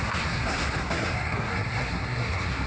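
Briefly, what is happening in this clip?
R68 subway cars rolling slowly past, their wheels clicking irregularly over the rail joints over a steady low rumble.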